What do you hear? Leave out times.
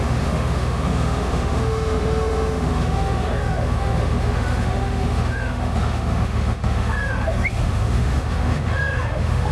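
Diesel tractor engines of a Swaraj 744 FE and a Mahindra 575 DI running hard in the field.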